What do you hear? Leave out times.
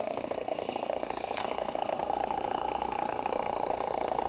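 Echo 20cc two-stroke string-trimmer engine, converted to an RC airplane engine, running steadily while it drives a propeller on a test stand.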